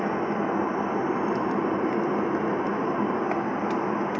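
Steady cabin noise inside a Boeing 737-900 airliner: its jet engines and air system running as an even rushing hum, with a few faint light ticks.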